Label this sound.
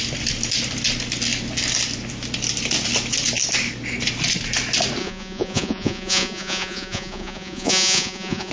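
ferret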